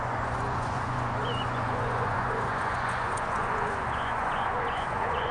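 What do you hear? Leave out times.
Lakeside outdoor ambience: a steady rushing background noise, with small birds chirping now and then and short groups of low cooing calls.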